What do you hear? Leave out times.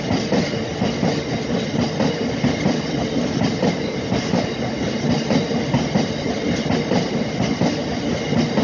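Wheels of passing container flat wagons clattering over rail joints.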